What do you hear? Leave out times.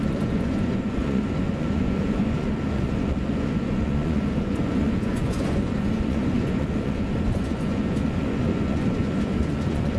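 Cabin noise inside an Airbus A350-900 taxiing: a steady low rumble from the engines at taxi power and the air conditioning, with a thin steady whine above it.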